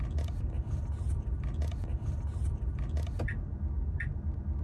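Tesla Model 3 turn-signal ticking sets in about three and a half seconds in, short ticks roughly every 0.7 s, over a faint low hum in the parked car's cabin. Before the ticking, only faint scattered clicks and rustling.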